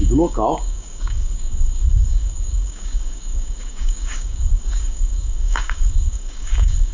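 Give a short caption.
Night insects singing in a steady high-pitched drone.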